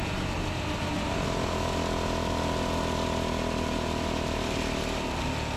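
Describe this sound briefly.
A tuned 125cc motorcycle engine, fitted with a modified intake and exhaust and with ignition advanced to 42 degrees, is heard on the move from the rider's seat.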